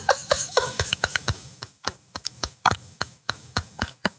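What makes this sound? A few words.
laughter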